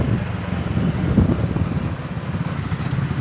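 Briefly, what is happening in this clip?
Hero Splendor motorcycle's small single-cylinder engine running steadily while riding.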